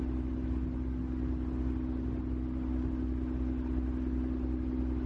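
Fishing boat's engine running steadily underway, a constant loud drone, with water rushing along the hull.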